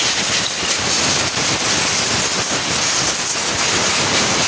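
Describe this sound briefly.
Compressed-air blow gun hissing steadily as it blasts over a freshly cleaned truck engine, cut by a few short breaks where the trigger is let go.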